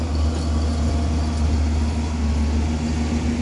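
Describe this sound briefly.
Diesel engine of a Hyundai R140W-7 wheeled excavator running under load as it digs and swings soil into a dump truck, a steady low rumble that swells and eases with each work cycle.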